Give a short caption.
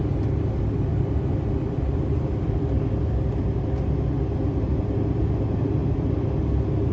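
Steady cabin noise inside an Embraer E190 jetliner in flight: a deep, unbroken rumble of engines and airflow with a faint even hum above it.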